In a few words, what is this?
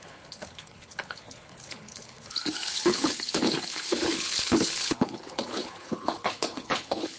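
frying garlic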